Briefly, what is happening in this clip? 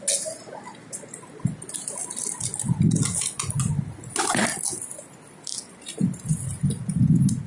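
Feral pigeons cooing low now and then, with scattered sharp taps and clicks.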